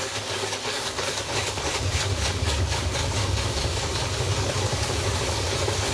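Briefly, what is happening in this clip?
Samsung front-loading washing machine spinning its loaded drum in service mode.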